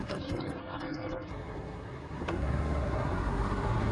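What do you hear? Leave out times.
Honda ST1300 Pan European's V4 engine running under way with wind rush.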